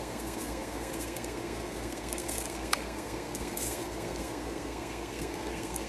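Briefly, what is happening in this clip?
Small dogs padding and scuffling over gravel and gnawing chew bones: scattered light clicks and scuffs over a steady low hum.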